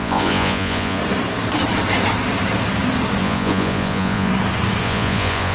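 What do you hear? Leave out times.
Gram-flour (besan) pieces deep-frying in hot oil in a kadai, a steady sizzle, with a wire spider skimmer stirring them and clinking and scraping against the pan a few times.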